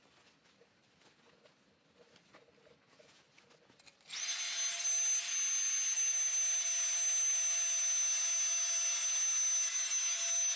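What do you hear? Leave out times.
Rechargeable portable mini air pump running with a steady high-pitched whine as it inflates an inflatable airplane seat gap filler.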